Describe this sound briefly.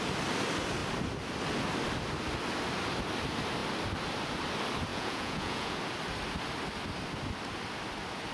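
Sea surf breaking and washing against a rocky shore, mixed with wind buffeting the microphone, rising and falling in slow surges.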